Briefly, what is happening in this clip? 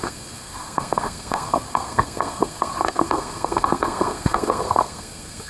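Plastic jars and lids being handled: a run of light plastic clicks and rattles.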